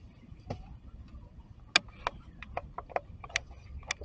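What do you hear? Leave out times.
Scattered sharp clicks and crackles of dry leaves and twigs.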